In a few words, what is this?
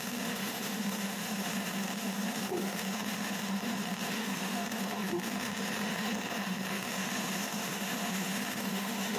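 welder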